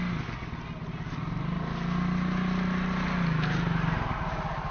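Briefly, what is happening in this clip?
Small motor scooter engine running close by, its hum rising and falling in pitch a few times as it revs up and settles back.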